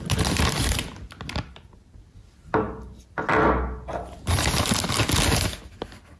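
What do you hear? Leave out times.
Clear plastic zip bags crinkling and rustling in bursts as they are handled and opened, with a few sharp thunks.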